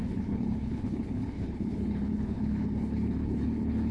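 BMW R1250 GS Adventure's boxer-twin engine running steadily at low road speed as the motorcycle is ridden through mountain-pass hairpins.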